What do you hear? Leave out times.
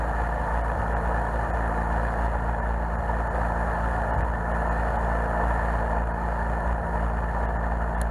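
Jet boat engine running steadily under way.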